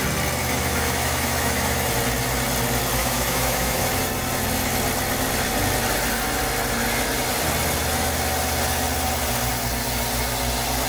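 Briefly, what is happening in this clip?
Gas engine of a Woodland Mills HM122 portable band sawmill running steadily under load while its band blade cuts lengthwise through a pine log.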